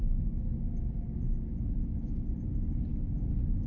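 Car driving slowly on a dirt lane, heard from inside the cabin: a steady low rumble of engine and tyres on the rough surface, with a few faint rattles.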